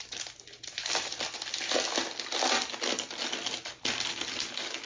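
Paper sheets rustling and crinkling as they are handled and lifted out of a board-game box, in irregular bursts of crackling that are loudest a second or two in.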